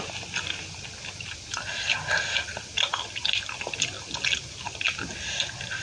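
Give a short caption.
Close-miked eating sounds: soft chewing with many short, sharp wet clicks, as the last of the curry and rice is gathered by hand from a steel plate and eaten.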